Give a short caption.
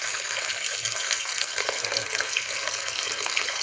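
Tap water running in a steady stream into a metal cooking pot holding raw lamb pieces, filling the pot.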